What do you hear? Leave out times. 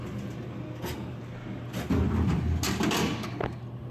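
Bottle drink vending machine dispensing a plastic bottle of soda.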